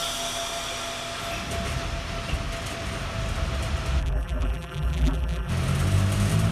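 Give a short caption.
Inside a Sangi Railway 270 series narrow-gauge electric train.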